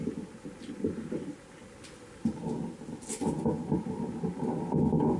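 Handling noise from a microphone and its stand being adjusted by hand: irregular dull bumps and rubbing with a few sharp clicks, growing busier and loudest near the end.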